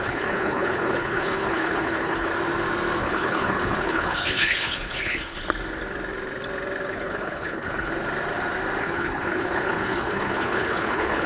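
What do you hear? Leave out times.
Sodi GT5R kart's 200 cc Honda single-cylinder four-stroke engine, heard from on board, its pitch rising and falling as it accelerates out of and lifts into corners.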